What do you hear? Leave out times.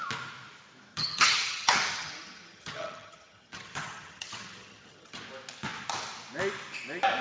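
A basketball dribbled and bouncing on a hard indoor court, with irregular sharp knocks, amid players' voices calling out.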